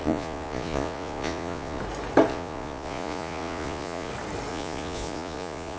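A spoon stirring chunks of breadfruit and beef in a metal pot, knocking against the pot four times in the first few seconds, the last knock the loudest; then water is poured into the pot.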